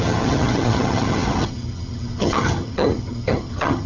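Hard plastic knocks and clicks as a PVC condensate-neutralizer housing and its union fittings are handled and fitted into the drain line: four sharp knocks in the second half, over a faint steady hum. The first couple of seconds hold only a steady low noise.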